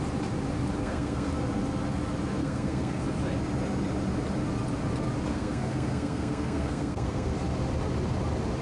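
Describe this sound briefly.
Steady background noise inside a parked Boeing 777-300ER airliner cabin, the cabin air conditioning running, with indistinct passenger voices in the background.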